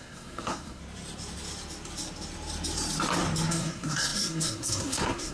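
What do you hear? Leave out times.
Metal spoon scraping through semolina and against a kadai as the rava is stirred and roasted in ghee, with a few sharper knocks of the spoon on the pan.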